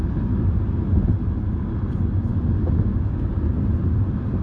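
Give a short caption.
Steady low road rumble inside a moving car's cabin: tyre and engine noise while driving across a highway bridge.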